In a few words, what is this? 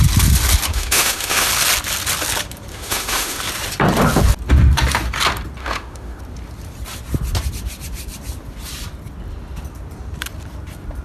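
aluminium foil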